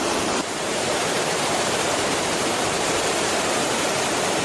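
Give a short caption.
Water rushing over a waterfall and down rocky stream rapids: a loud, steady rush.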